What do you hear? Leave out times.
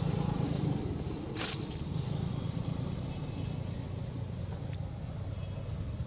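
A motor vehicle's engine running steadily nearby.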